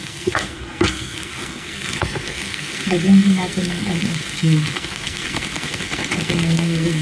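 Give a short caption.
Sardine and carrot lumpia filling sizzling in a wide metal pan while a metal spatula stirs it, scraping and knocking against the pan now and then over a steady hiss of frying.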